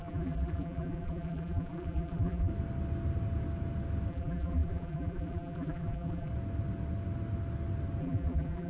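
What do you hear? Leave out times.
Steady airliner cabin noise inside a Boeing 787-8 in flight: a constant rush of air and engine noise with a faint steady tone.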